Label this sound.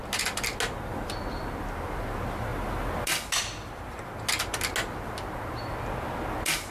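air rifle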